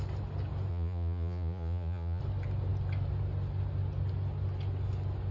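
A steady low hum, with a few faint small clicks and rustles of food being mixed and eaten by hand from a leaf plate.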